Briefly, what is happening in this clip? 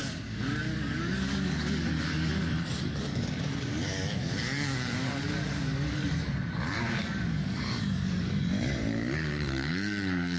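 Dirt bike engine revving up and down over and over.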